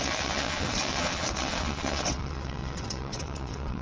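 Tissue paper crinkling as a wad is handled and tucked into a basket, for about two seconds, then quieter rustling with a few light clicks.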